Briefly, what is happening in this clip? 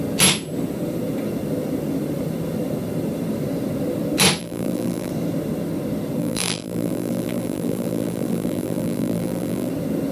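Hammer striking a blacksmith's butcher chisel held against hot steel in a vise, cutting the tooth line of a forged animal head.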